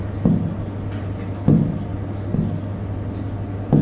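Marker pen writing on a board: four short strokes about a second apart, each starting with a light tap.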